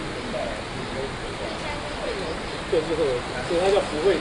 雙溪區長安街, New Taipei City - Walking in the old alley
Stream sound, Walking in the old alley
Sonu PCM D100 XY